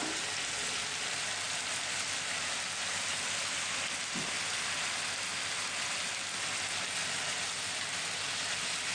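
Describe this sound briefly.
Pork, cabbage and bean sprouts sizzling steadily in a frying pan with their sauce, a steady hiss like rain, with a couple of faint ticks from the stirring.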